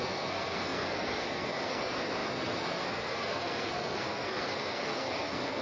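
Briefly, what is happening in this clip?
Steady rushing of churned water in a moving river motor ship's wake, mixed with wind, an even noise without breaks.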